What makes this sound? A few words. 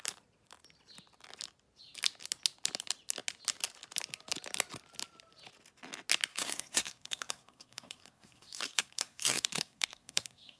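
chisel cutting paper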